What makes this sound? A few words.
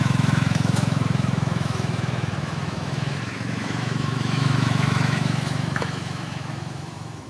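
vehicle engine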